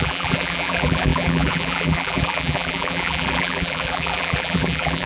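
Shallow stream water trickling and flowing steadily, with small scattered knocks and splashes.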